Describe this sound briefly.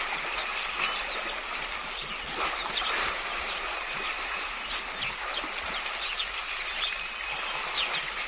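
Steady outdoor bush ambience: a constant hiss with scattered faint bird calls and chirps.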